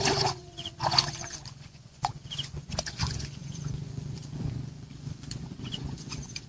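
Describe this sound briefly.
Hands sloshing and squelching in shallow muddy water, groping in the mud for fish, with scattered small splashes and clicks.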